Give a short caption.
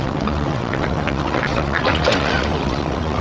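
Mallards quacking, many short calls scattered throughout, over a steady low hum.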